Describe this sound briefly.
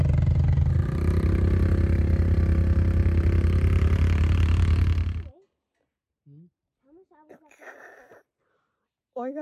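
ATV engine running while the quad is ridden.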